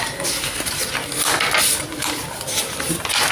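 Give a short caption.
Pages of a children's storybook being flipped by hand: an irregular run of paper rustles and light taps, some sharper than others.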